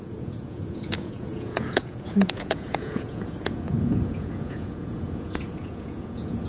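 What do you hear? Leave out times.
Rainwater dripping in heavy rain.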